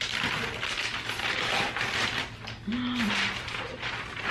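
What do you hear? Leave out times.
Paper protective wrap being pulled and peeled off a new MacBook Air.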